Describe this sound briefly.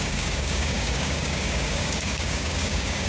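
Heavy rain pouring down in a steady hiss, with scattered sharp ticks of single drops.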